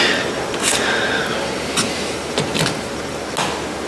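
A few faint, scattered clicks and light taps, about five in four seconds, the sharpest about three and a half seconds in.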